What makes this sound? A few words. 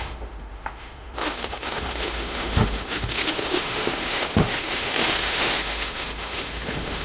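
plastic bag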